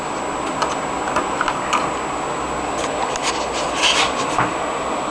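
Scattered light clicks and taps, irregularly spaced, over a steady background hiss: a circuit board being handled.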